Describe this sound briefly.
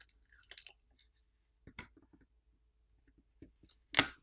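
Adhesive-backed flex cable and heat transfer tape being peeled by hand off an iQOO Z7 Pro smartphone's midframe.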